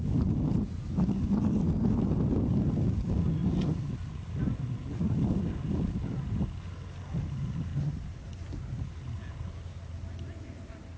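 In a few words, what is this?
horse hooves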